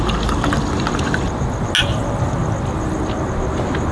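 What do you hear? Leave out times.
Liquid poured from a glass bottle into a glass tumbler, with small ticks of glass on glass.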